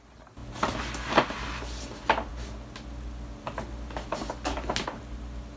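Cardboard gift box being handled and set down on a charger plate: a string of light knocks and scuffs, the sharpest about a second and a half and two and a half seconds in.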